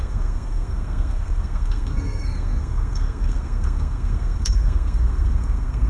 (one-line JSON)
{"title": "Friedhof Columbiadamm, Berlin - midnight ambience /w owl, dripping water and distant party", "date": "2020-06-18", "description": "midnight at the cemetery Friedhof Columbiadamm, an teenage owl (Asio otus, Waldohreule) is calling, water dripping from a leaking tap, sounds of a remote party in Hasenheide park, the always present city drone\n(Sony PCM D50, Primo EM172)", "latitude": "52.48", "longitude": "13.41", "altitude": "50", "timezone": "Europe/Berlin"}